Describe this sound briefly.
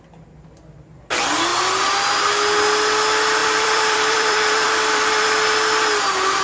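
Power drill working on a hockey skate's toe cap.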